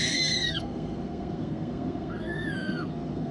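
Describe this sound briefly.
A small kitten mewing in high-pitched cries.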